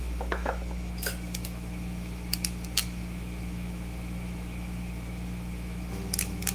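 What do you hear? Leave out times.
Sharp metallic clicks and snips of hand wire pliers being worked on control-cable ends.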